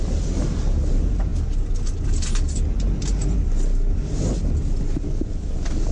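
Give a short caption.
Mercedes Sprinter 310 diesel van heard from inside the cab, running and moving slowly, with a steady low rumble.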